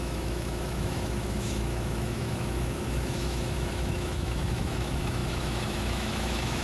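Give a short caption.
Semi truck's diesel engine running as the tractor-trailer rolls slowly past close by, with a steady low rumble. No horn is sounded: the truck has no horns.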